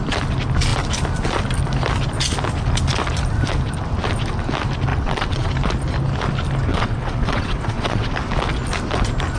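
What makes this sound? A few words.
footsteps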